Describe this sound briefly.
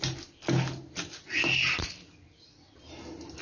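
Metal spoon stirring a thick mix of flour and grated bottle gourd in a stainless steel bowl: irregular scrapes and clinks against the bowl.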